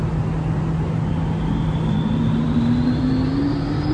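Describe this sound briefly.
Toyota Aqua hybrid's four-cylinder engine droning steadily at near top speed, heard from inside the cabin over loud road and wind noise.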